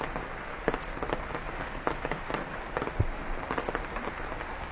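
Rain falling: a steady hiss with many irregular, close drops tapping on wet leaves, one heavier drop landing about three seconds in.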